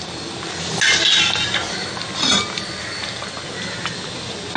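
Kitchen utensil clinks: a cooking spoon knocks sharply against the pan about half a second in, a softer knock follows a second or so later, and a glass pan lid clanks down onto the pan near the end.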